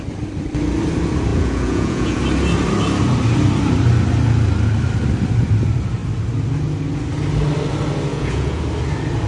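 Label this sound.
wind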